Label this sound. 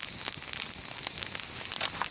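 campfire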